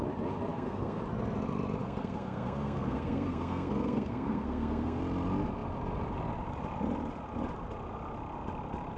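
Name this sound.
dirt bike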